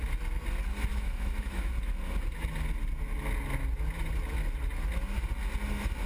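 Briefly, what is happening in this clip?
Autocross race car's engine heard from inside the cabin under hard driving, its revs climbing and dropping again and again with gear changes and corners, over a constant heavy low rumble.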